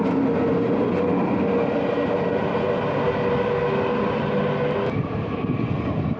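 Dutch electric passenger train running past with a steady whine from its electric drive over the rumble of the wheels. About four and a half seconds in, the sound cuts abruptly to the quieter rumble of a more distant train on the tracks.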